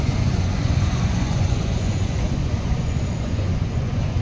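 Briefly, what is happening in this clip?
Road traffic on a town street: vans and motorbikes driving past with their engines running, heard as a steady, noisy rumble.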